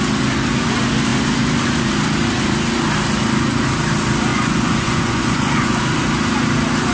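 A small engine drones steadily. A hiss lies above it, with murtabak frying on a large flat griddle.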